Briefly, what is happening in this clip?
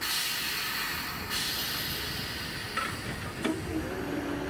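Great Northern Class 313 electric multiple unit at the platform.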